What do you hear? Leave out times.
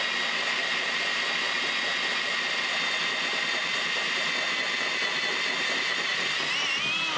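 Ridgid cordless drill spinning a hole saw through the bus's metal roof, a steady cutting whine with a high, wavering screech from the teeth.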